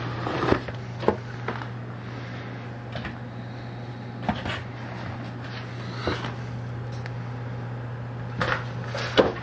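A cardboard carton scraping and knocking now and then, about half a dozen short sounds, as a cat pushes into it and handles it. A steady low hum runs underneath throughout.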